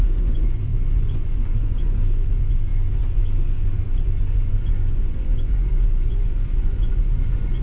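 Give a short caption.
John Deere 6125R tractor's diesel engine running steadily under a low rumble.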